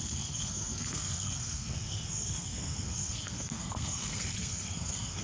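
Outdoor ambience: insects chirping in repeated high-pitched pulses over a steady low rumble, with one sharp click a little past halfway.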